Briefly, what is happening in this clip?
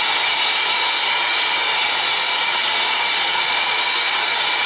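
Nitrogen purge gas flowing steadily through freshly brazed copper refrigerant lines, a continuous hiss with a faint steady whistle, left running so the joint cools under nitrogen.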